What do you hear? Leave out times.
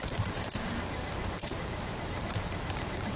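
Typing on a computer keyboard.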